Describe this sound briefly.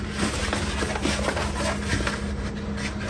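Rolled drawer liner paper rustling and crinkling as it is handled over a wooden drawer.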